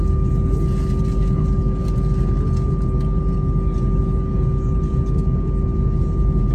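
Airbus A320's engines at taxi idle, heard inside the cabin while the aircraft taxis on the ground. A steady low rumble carries two constant hums.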